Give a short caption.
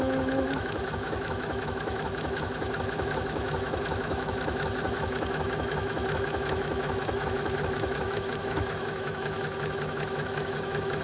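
Electric sewing machine stitching a buttonhole with its automatic buttonhole foot: a steady motor whine under the rapid, even clatter of the needle strokes.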